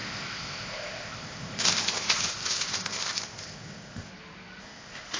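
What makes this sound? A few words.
go-kart engine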